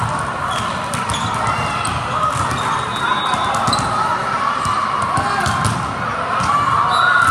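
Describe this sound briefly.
Volleyball rally in a large, busy hall: ball hits and players' shouts over a steady murmur of crowd chatter.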